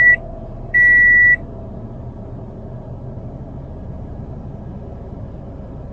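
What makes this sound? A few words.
car chime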